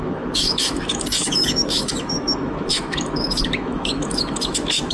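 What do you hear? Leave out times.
Ultrasonic dental scaler tip working against a dog's tartar-covered teeth, giving short, high-pitched chirps and scrapes each time it bites on the hard surface.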